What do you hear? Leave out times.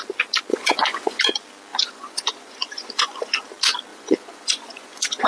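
A man slurps in a mouthful of thick noodles, chews with many small wet clicks.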